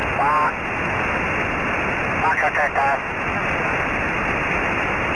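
Hiss from an SSB receiver tuned to the QO-100 satellite's narrowband transponder, with two brief snatches of a faint voice on the band, about half a second in and about two and a half seconds in.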